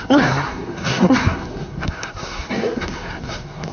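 Indistinct voices and brief chuckling from a lecture-hall audience, with a few light clicks and knocks of a handheld microphone being passed and handled.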